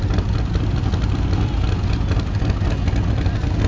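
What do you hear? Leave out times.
V8 engine of a black C2 Corvette Sting Ray coupe running steadily as the car creeps along at walking pace.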